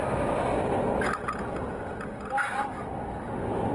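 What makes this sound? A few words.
roller coaster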